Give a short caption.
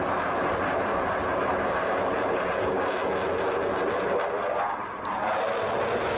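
Fixed-wing aircraft flying by at an airshow, its engine noise loud and continuous.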